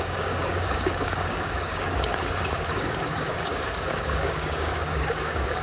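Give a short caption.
Shallow stream running over rocks, a steady rushing and trickling of water with a low rumble underneath.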